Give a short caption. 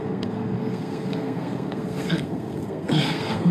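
Steady low hum of room noise during a pause in a lecture recording.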